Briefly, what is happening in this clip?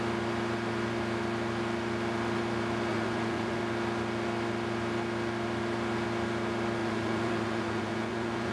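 Sawmill's power-unit engine running steadily at constant speed with an even hum, unloaded, with no cut under way.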